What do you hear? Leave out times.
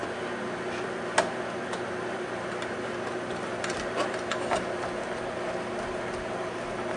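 A screwdriver turning small screws into a mini PC's chassis: scattered light clicks and taps of the driver tip, screw and metal tabs.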